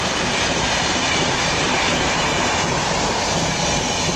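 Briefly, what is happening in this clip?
An Indian Railways WAP-7 electric locomotive and its red passenger coaches passing close by: a loud, steady rush of wheels on rails.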